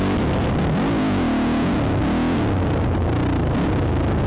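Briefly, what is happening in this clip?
Z400 quad's engine revving up and down repeatedly while riding, loud and close, over a constant rumble of wind and tyre noise.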